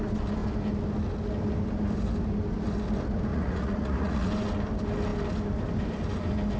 berlin, hermannplatz: warenhaus, defekte rolltreppe - the city, the country & me: grinding noise of moving staircase and children entering karstadt department store
the city, the country & me: june 3, 2008